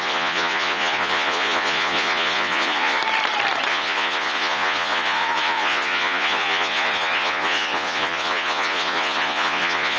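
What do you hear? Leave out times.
Audience applauding steadily, many hands clapping at once, with a few short voices calling out over the clapping.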